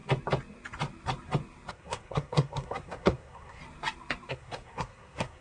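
Kitchen knife chopping cabbage on a plastic cutting board: a quick, even run of faint knocks, about three to four strokes a second.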